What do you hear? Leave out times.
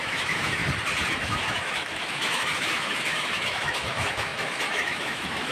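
Heavy hail falling: a dense, steady clatter of many hailstones hitting hard ground and roof surfaces.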